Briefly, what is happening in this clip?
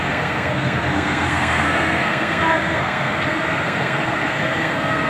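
Steady rumble of a heavy diesel engine.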